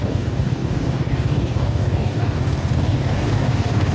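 A small motorcycle engine running steadily at low revs close by, over light street traffic noise.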